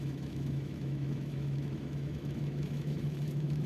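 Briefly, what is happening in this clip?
Cabin drone of a Toyota Rush driving on a wet road in heavy rain: a steady engine and tyre hum.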